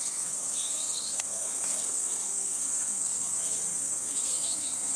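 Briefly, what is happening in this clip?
Steady high drone of summer cicadas throughout.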